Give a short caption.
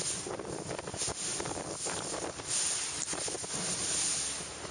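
Strong 25–30 knot wind buffeting the microphone in repeated gusts, over rough, whitecapped water rushing and splashing.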